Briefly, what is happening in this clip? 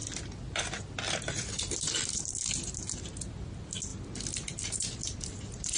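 Handling noise of a wristwatch being adjusted on the wrist: paper and plastic hang tags crinkling and rustling, with light clicks from the metal bracelet.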